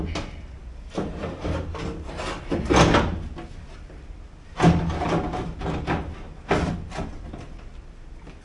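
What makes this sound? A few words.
car door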